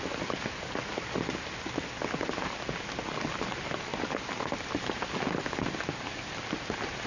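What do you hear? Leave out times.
Downpour of rain falling on the broad leaves of trees and undergrowth: a dense, steady patter, with many individual drops tapping distinctly close by.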